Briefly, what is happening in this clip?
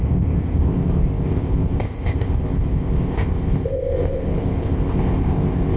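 Steady low rumble of engine and airflow noise inside an Airbus A320 cabin on approach to land, with a faint steady hum under it.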